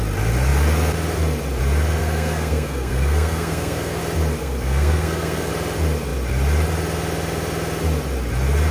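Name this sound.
skid steer engine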